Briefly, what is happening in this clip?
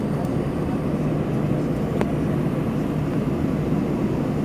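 Airbus A321 engines running at low power as the airliner taxis, heard as a steady hum and rumble inside the passenger cabin.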